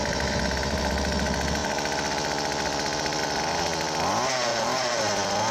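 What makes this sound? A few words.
trimmer engine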